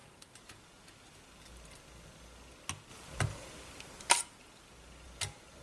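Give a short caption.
Metal spoon clinking and tapping against the dishes while thick chocolate pudding is spooned out over graham crackers.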